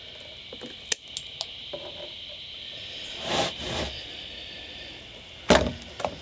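Wire cutters snipping insulated electrical wires to length: a few light clicks early on, some handling rustle, then two sharp snaps about six seconds in.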